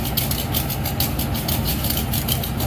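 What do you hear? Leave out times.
Diesel locomotive engine idling steadily, a low even hum, with a fast crackle of fine clicks over it.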